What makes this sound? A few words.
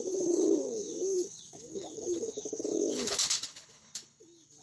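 pigeon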